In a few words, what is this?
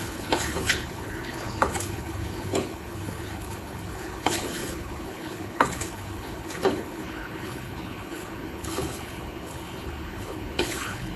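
spatula and pan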